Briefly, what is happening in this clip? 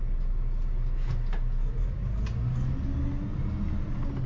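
2004 MAN 12.223 SLF city bus's 6.9-litre turbo diesel heard from the cab, a steady low rumble.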